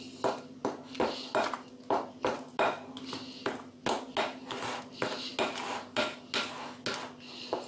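A spatula stirring thick cake batter in a ceramic bowl, knocking and scraping against the bowl's side in a steady rhythm of about two to three strokes a second. A faint steady hum runs underneath.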